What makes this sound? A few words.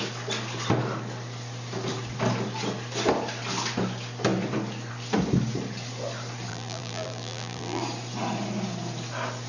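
dog splashing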